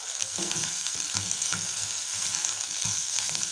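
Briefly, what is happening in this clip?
Minced beef and parsley sizzling in a hot pan, with a steady hiss, while a wooden spoon stirs and scrapes through the mince in irregular strokes.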